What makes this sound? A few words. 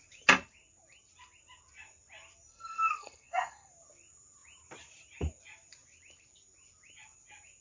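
fork on plate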